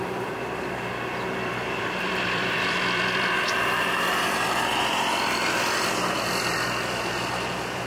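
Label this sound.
vehicle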